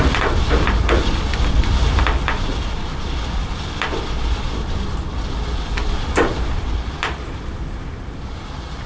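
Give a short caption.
Steady rain falling, with scattered sharp drips and splashes off the edge of a corrugated roof.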